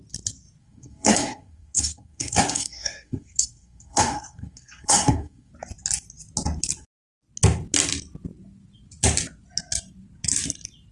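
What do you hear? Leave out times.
Origami jumping frogs being pressed down with a fingertip and springing off a tabletop: a series of irregular short, sharp taps and clicks of paper and finger on the hard surface, some in quick pairs.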